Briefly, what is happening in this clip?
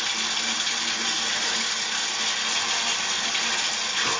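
Water turned on suddenly and spraying steadily from a newly installed handheld spray shower head onto tile and the tub, an even hiss. The shower is being run to test the new install.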